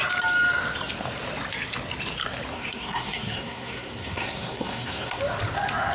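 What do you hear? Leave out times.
People eating soup with noodles: spoons and forks clinking now and then against bowls, and soft slurping, over a steady high-pitched tone in the background.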